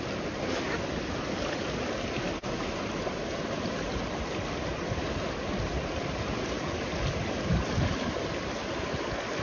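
Steady rush of river current flowing over stones.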